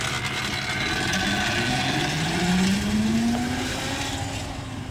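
Electric motorcycle (a Honda CB750 converted to electric drive) whining as it pulls away and accelerates, the whine rising steadily in pitch, then fading as the bike rides off down the street.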